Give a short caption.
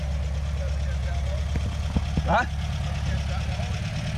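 Volkswagen Beetle's air-cooled flat-four engine running steadily at low revs as the car moves off slowly.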